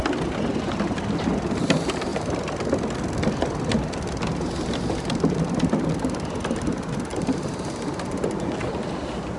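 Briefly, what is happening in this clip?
Bicycle rolling over boardwalk and pavement: tyre noise with many small rattles and clicks from the bike, gradually getting quieter.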